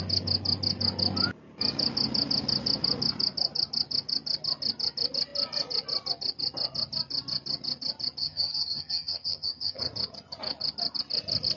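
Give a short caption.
Cricket chirping steadily.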